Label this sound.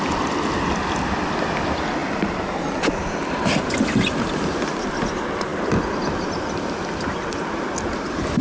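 fishing tackle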